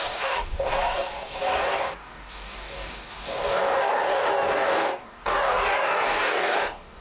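Aerosol can of expanding foam spraying through its straw nozzle, hissing in several bursts one to two seconds long with short breaks between them.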